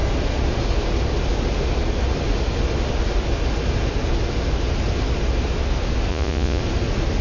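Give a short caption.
Steady cockpit noise of a C-17 Globemaster III in flight: a constant deep rumble with air-rush hiss from its turbofan engines and the airflow over the airframe.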